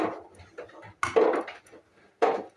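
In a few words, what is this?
washing machine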